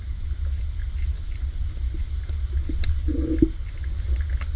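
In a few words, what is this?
rumble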